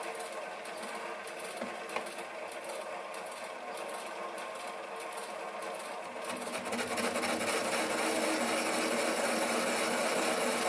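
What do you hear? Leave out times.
Sieg SC3 mini lathe running, its motor and gearing making a steady whine as it spins a four-jaw chuck.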